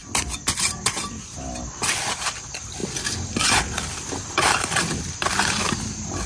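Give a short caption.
Hands scraping, pressing and crumbling clumps of damp soil in around a planted shrub's root ball.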